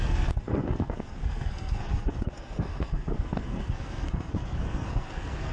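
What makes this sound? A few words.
wind noise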